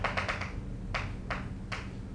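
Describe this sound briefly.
Chalk tapping against a chalkboard while a dashed line is drawn.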